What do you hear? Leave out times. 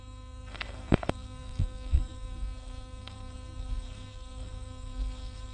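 Steady electrical mains hum with a pulsing low throb, growing louder.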